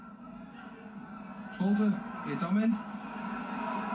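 Football stadium crowd noise on a TV broadcast, swelling steadily as an attack builds toward goal, under a commentator's voice.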